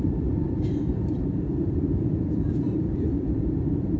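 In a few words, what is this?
jet engine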